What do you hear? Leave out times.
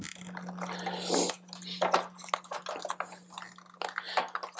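Hands fastening a nylon zip tie around motorcycle wiring harnesses: irregular rustling and sharp plastic clicks as the wires are handled and the tie is cinched. A steady low hum runs underneath.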